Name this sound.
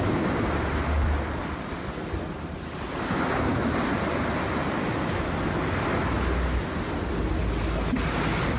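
sea waves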